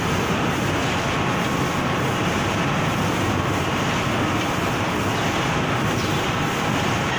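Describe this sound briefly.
Steady mechanical running noise of a robotic case packing line for bagged snacks: belt conveyors and the pick-and-place robot operating continuously, an even level with no pauses.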